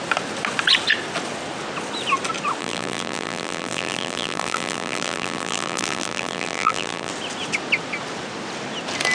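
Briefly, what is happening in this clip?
Chickens clucking and chirping while they feed.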